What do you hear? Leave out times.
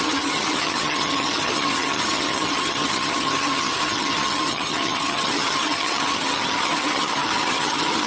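Vertical band sawmill running steadily as its blade cuts a long slab from a hardwood log, a constant mechanical hum with a steady whine under it.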